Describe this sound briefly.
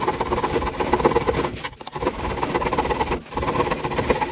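Small saw blade of a Mikov Stovka (100-NH-7A) pocket knife cutting through a wooden rod, a steady run of back-and-forth rasping strokes with a few brief pauses. The blade cuts only slowly and with hard work.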